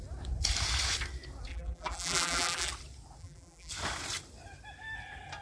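Water gushing from a tipped metal bucket onto dry dirt, in three short pours. A drawn-out pitched call sounds in the background near the end.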